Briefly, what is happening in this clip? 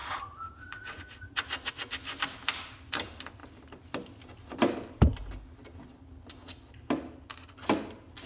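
A heavy-duty rear bumper being handled and fitted onto a snowmobile's rear tunnel: a run of scrapes, rubs and small clicks as the parts and hardware are worked into place.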